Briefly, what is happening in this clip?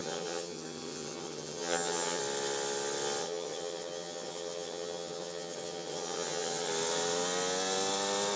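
Motorcycle engine heard from the bike while riding.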